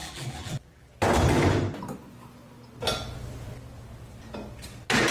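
A hacksaw rasping against the metal mounting bracket of an EGR cooler: two separate strokes, each fading out, about two seconds apart.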